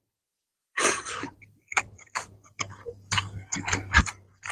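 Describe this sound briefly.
Close-miked eating sounds.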